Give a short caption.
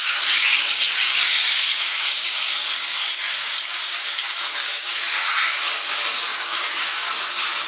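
Marinated fish slices sizzling as they deep-fry in hot oil in a pan, a steady dense hiss.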